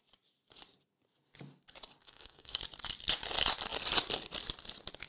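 Foil trading-card pack wrapper crinkling and tearing as it is pulled open by hand. A dense crackle starts about two seconds in and stops just before the end.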